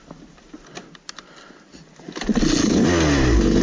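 Dirt bike engine starting up suddenly about two and a half seconds in and revved, after a quiet stretch with a few faint clicks.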